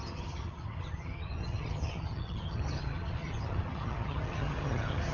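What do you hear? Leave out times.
Steady low rumble of a car, with birds chirping outside several times over it.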